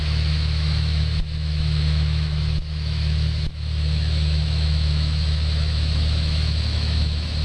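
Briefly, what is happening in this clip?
A fire boat's engines run steadily while its pump drives the water monitor, giving a low, even drone under a constant hiss.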